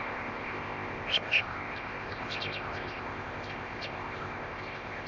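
Osprey calling with short, high chirps: two loud ones about a second in, then a quick run of fainter chirps a second later, over a steady background hiss.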